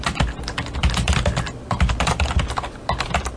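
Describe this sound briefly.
Typing on a computer keyboard.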